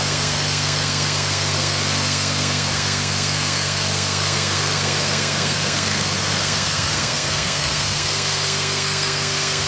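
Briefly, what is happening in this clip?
Touchless automatic car wash spraying a car: steady hiss of high-pressure water jets from the moving gantry arm over a steady low machine hum.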